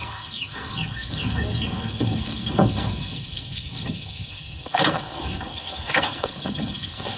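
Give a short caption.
Several sharp knocks on the aluminium boat.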